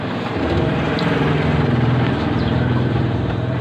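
A motor vehicle's engine going past, swelling to its loudest about halfway through and then slowly fading.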